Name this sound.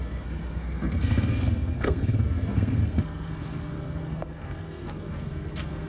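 vehicle engine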